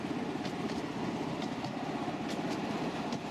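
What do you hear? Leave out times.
Miniature railway train hauled by a diesel-outline locomotive: the engine runs steadily.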